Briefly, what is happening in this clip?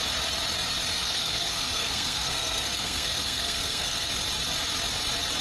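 Homemade bandsaw sawmill running steadily: a continuous machine noise with a steady high hiss.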